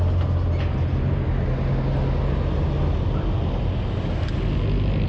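Road traffic passing close by: a jeepney's diesel engine running with a steady low hum that eases off about halfway through, under the general noise of cars and motorcycles.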